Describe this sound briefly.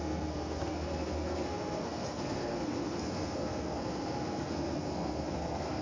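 MTR Island Line M-Train (Metro-Cammell electric multiple unit) running at speed through a tunnel, heard from inside the car: a loud, steady rumble of wheels on rail.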